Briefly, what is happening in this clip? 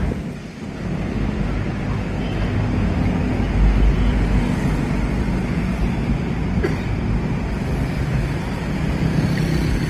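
Steady low engine rumble of motor traffic, with wind gusting on the microphone.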